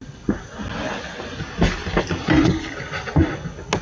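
A few scattered clicks and soft knocks, about five in all, over a faint background hiss.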